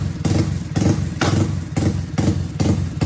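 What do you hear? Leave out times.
Honda RS150R motorcycle.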